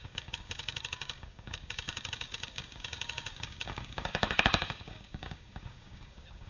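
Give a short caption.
Paintball markers firing fast strings of shots, a rapid popping rattle that comes and goes in bursts.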